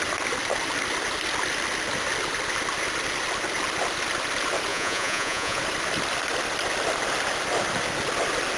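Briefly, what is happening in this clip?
Small garden rockery waterfall, water trickling and splashing down stone steps into pools: a steady, even rush of water, with a few short clicks now and then.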